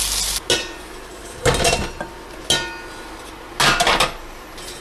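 A steady hiss from the stove cuts off about half a second in. Then come four clanks against a stainless steel bowl holding boiled potatoes, about a second apart, each one ringing metallically as the potatoes are handled for mashing.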